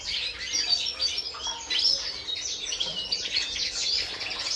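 European goldfinches twittering: a steady stream of quick, high chirps and short trilled notes from caged birds.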